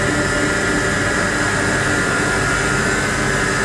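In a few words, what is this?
EDM machine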